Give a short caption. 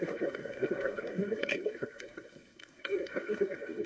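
Underwater sound picked up by a submerged camera: muffled water movement and gurgling that swells and fades several times, with frequent small clicks and ticks.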